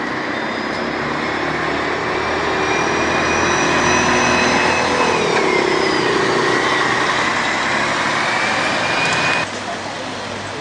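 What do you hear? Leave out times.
Buses running in street traffic.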